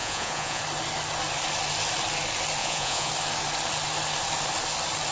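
Tomato masala sizzling steadily as it fries in an aluminium pressure cooker over a low-to-medium gas flame, with a faint steady low hum underneath.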